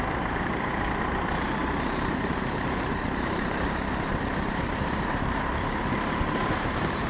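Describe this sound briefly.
Go-kart engine running hard as the kart laps the track, heard loud and close from a camera mounted on the kart, its note rising and falling a little with throttle.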